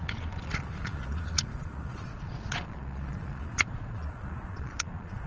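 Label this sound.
fishing reel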